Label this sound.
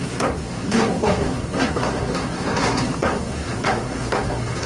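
sheet metal cover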